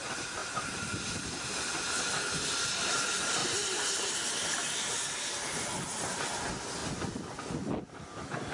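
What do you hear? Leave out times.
Small steam tank locomotive passing close by with its train of wooden carriages, steam hissing from the engine.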